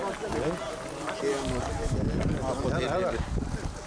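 Men's voices talking in the background, with wind rumbling on the microphone for about two seconds from midway.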